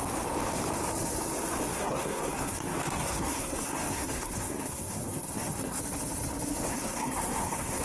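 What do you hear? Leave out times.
A snowboard running down a packed snow slope: a steady rumbling scrape of the board on the snow.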